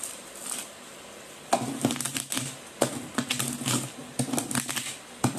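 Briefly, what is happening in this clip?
Broken slate pencil pieces crunching and grating as they are pressed and ground with a pestle in a bowl, in irregular bursts of gritty crackling.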